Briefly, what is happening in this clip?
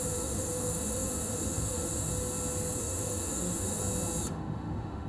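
High-speed otologic drill spinning a 0.8 mm diamond burr against the hydroxyapatite head of a titanium TORP, grinding it down to fit.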